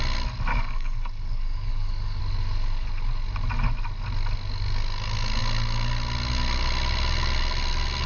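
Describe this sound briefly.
Case IH 1455 XL tractor's turbocharged six-cylinder diesel running loud through a straight-pipe exhaust stack while driving. The engine note falls away and comes back several times as the throttle is eased and reapplied.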